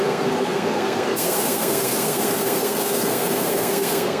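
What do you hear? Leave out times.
Spray gun spraying finish in two hissing bursts.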